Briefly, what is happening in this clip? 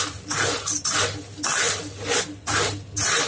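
A spoon stirring crisp fried poha (flattened rice flakes) in a stainless steel bowl.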